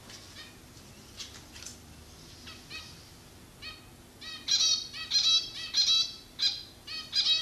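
Pet finches calling with short chirps, a few soft ones at first, then from about halfway a quick run of louder, closely spaced calls.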